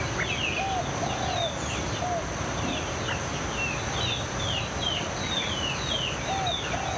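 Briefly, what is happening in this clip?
Birdsong.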